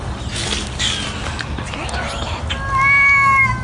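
Domestic cat giving one long, steady meow near the end, dipping slightly in pitch as it ends.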